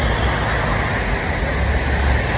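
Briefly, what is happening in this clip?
Steady road traffic noise: a continuous rumble and hiss of passing cars, without a break.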